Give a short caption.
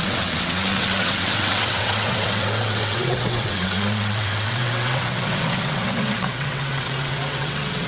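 Off-road 4x4 engines working hard in mud.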